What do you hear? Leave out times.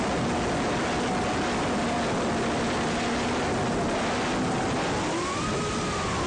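FPV quadcopter's brushless motors and propellers heard through its onboard camera: a steady motor whine under loud rushing noise.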